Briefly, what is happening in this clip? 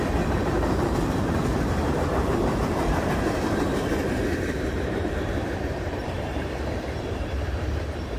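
Freight cars of a passing mixed freight train rolling by at close range.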